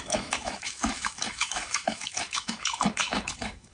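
Close-up mouth sounds of chewing a crunchy piece of braised beef, a dense run of quick, irregular crackles and crunches.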